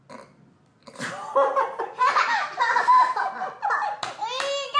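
A man and a toddler burst into loud, hearty laughter together about a second in. Near the end the laughter rises into high, gliding voice sounds.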